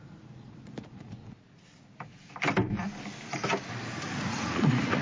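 A vehicle door opening: a sharp latch click a little under three seconds in, followed by knocks and rustling as someone gets in at the door.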